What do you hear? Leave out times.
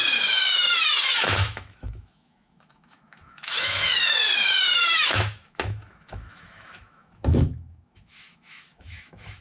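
Cordless electric screwdriver driving screws into an RC truck's plastic chassis.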